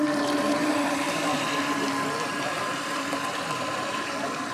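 Radio-controlled speedboat running at speed across the water: a steady high motor whine over the hiss of its spray, easing slightly after the first couple of seconds.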